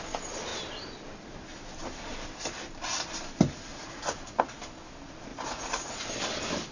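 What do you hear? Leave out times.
Cotton quilt rustling and brushing as it is handled and smoothed flat against a wall board, with scattered small taps and clicks of hands on the board.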